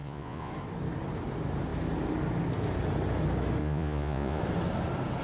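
A vehicle engine running nearby, a steady low rumble that grows louder over the first few seconds and then holds.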